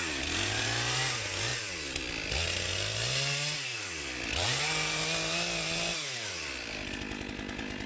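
Two-stroke chainsaw making the felling back cut in a tree trunk: engine at full throttle in three bursts, its pitch rising and sagging under load, then dropping to idle about seven seconds in.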